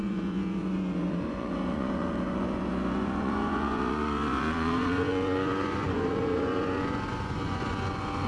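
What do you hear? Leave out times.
Yamaha R1's crossplane inline-four engine heard onboard at track speed.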